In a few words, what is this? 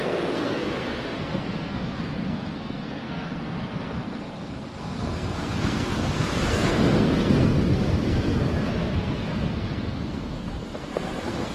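waves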